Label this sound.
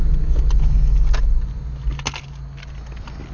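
car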